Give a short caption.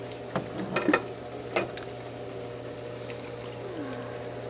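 Water splashing in an above-ground pool as someone climbs in at the plastic ladder.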